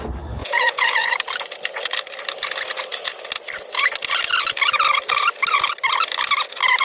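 Sped-up workshop audio: a squeaky, chipmunk-like voice with quick clicks and taps as plastic fairing trim is prised off a scooter with a trim tool.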